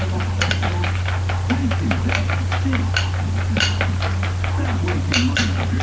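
Metal spoon clinking against a cereal bowl while eating, with a few sharper clinks in the middle and two close together near the end, among fainter light taps.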